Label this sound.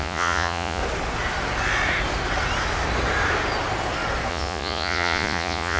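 crow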